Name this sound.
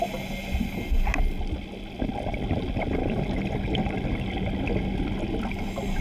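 scuba bubbles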